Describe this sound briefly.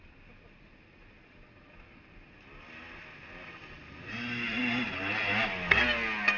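Off-road trail motorcycle riding through a deep ford toward the listener.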